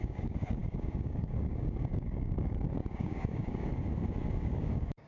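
Yamaha Pro V outboard motor running at speed as a bass boat planes across the water, with wind on the microphone and the rush of the wake in a loud, steady rumble. It cuts off abruptly near the end to quieter outdoor background.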